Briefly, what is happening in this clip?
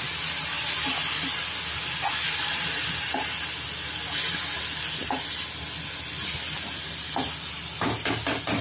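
Finely chopped vegetables sizzling steadily in oil in a kadai while a steel spoon stirs them, scraping and clinking against the pan now and then.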